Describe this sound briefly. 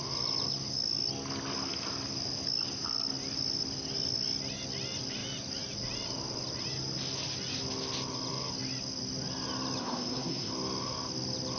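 Outdoor insect chorus: a steady, high-pitched shrill drone with a fast pulsing edge that goes on without a break.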